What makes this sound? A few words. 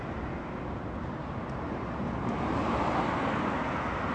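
traffic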